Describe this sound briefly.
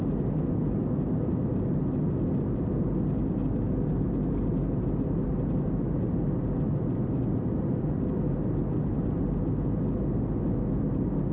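Steady engine and airflow noise inside the cabin of an Airbus A321neo in flight: an even, deep rumble with a faint steady hum on top.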